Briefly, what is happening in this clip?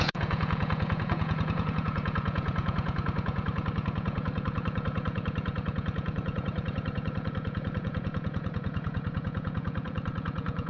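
Two-wheel hand tractor's single-cylinder diesel engine chugging steadily under load as it ploughs through flooded paddy mud.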